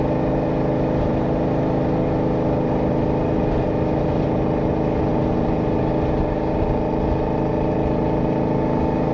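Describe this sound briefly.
Detroit Diesel 12V71 two-stroke V12 diesel in a Kenworth W900A running at a steady speed on the move, its exhaust note holding one even pitch.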